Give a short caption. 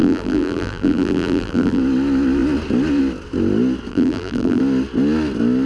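KTM EXC two-stroke enduro motorcycle ridden over rough grassy ground, its engine revving up and down again and again with the throttle.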